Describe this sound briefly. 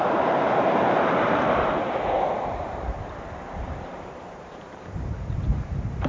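Wind on the camcorder microphone.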